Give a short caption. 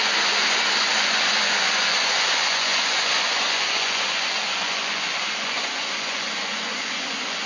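N-scale model passenger train (AT&SF El Capitan) running along the track: a steady rushing rumble of wheels on rail with a faint motor hum.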